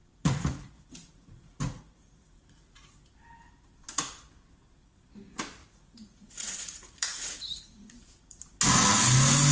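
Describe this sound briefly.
A few scattered clicks and knocks.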